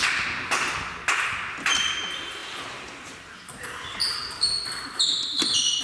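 Table tennis ball clicking off bats and table in a reverberant sports hall, with rubber-soled shoes squeaking on the hall floor during a rally in the second half.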